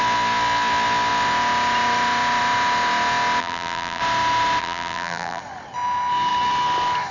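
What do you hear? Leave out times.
Motor of a radio-controlled plane converted into a boat, driving a propeller on a long shaft: a steady high whine with other pitches shifting as the throttle changes.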